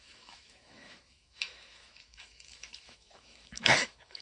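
Dog sniffing with its nose right at the phone: soft scattered rustles and clicks, then one loud, short sniff about four seconds in.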